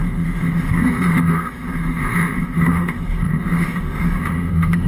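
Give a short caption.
Outboard engines of a Coast Guard 29-foot Response Boat-Small II running at speed, mixed with the rush of wind and water past the hull.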